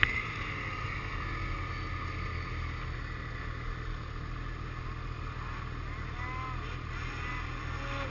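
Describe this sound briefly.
Snowmobile engines running at low speed and idling: a steady low drone.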